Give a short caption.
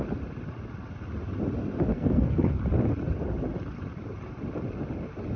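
Wind buffeting the microphone.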